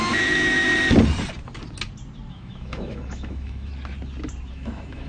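Black & Decker drill running as it bores into the kayak's plastic hull, its pitch rising, then stopping about one and a half seconds in. After it come quieter scattered clicks and rustles of wires being handled and fed through the drilled hole.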